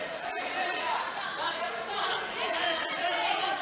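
Crowd chatter: many overlapping voices talking at once, with no single speaker clear.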